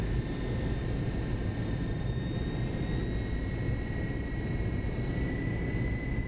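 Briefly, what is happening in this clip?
Ilyushin Il-76's four turbofan engines running steadily during a low pass over the runway, a deep rumble under a high engine whine.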